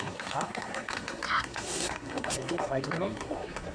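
Indistinct voices of people at an outdoor football pitch, with many irregular sharp clicks scattered throughout and a few short chirps about one and a half seconds in.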